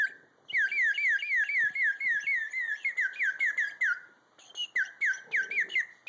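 Water-filled bird-call whistle blown in quick chirping runs, about three or four chirps a second, with the water making it warble. There is a short break about three and a half seconds in. Near the end a lower, wavering sound takes over.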